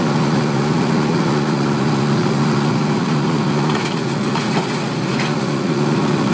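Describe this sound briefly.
Large trailer-mounted wood chipper running hard with a steady engine note.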